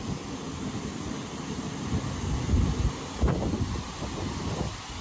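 Steady rushing of a waterfall pouring into a rock pool, with two low bumps a little after two and a half seconds in.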